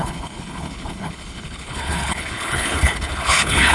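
Steady low rumble of a small fishing boat on open water, with a single knock about three seconds in and a louder rushing hiss near the end.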